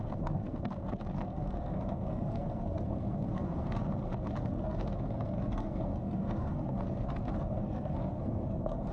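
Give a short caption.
Bicycle rolling on a hardpack gravel trail: a steady low rumble from the tyres with frequent small clicks and rattles.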